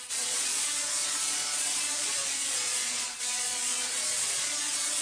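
Tesla coil sparks buzzing loudly with a crackling hiss, the buzz stepping from pitch to pitch like a played tune, as a singing Tesla coil does. It cuts out briefly twice, just after the start and a little past three seconds in.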